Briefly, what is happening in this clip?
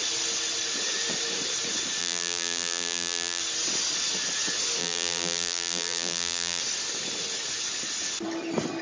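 Angle grinder with a sanding disc working a steel axe head cut from a motorcycle brake disc: a steady, even hiss with a faint whine.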